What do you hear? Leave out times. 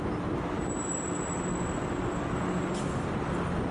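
Alsthom diesel-electric locomotive hauling a train.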